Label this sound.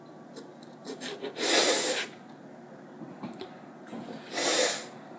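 snort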